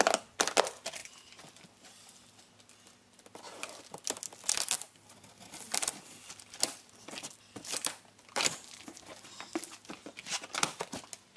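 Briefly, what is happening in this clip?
A large cardboard shipping box being opened by hand: plastic strapping pulled off, flaps pulled apart, and cardboard and plastic packing crinkling and tearing in a string of short, sharp rustles.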